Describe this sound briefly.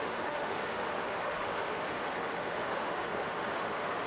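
Vintage tractor engine running steadily with an even firing rhythm while pulling a plough.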